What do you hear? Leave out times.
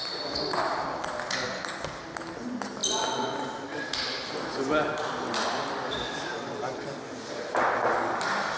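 Table tennis being played: the plastic ball clicking sharply off rubber paddles and the table in quick exchanges, echoing in a large sports hall.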